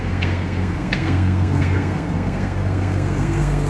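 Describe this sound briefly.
Road traffic passing on a nearby road: cars and trucks driving by, their engine and tyre noise swelling and fading.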